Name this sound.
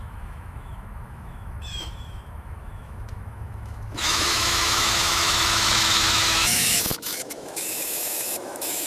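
cordless drill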